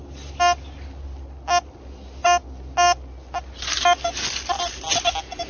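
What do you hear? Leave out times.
Metal detector sounding a series of short, pitched beeps as its coil sweeps over a buried metal target, over a steady low hum.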